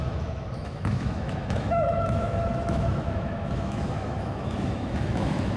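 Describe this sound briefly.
Basketball bouncing on an indoor court floor during play, with players' feet on the court.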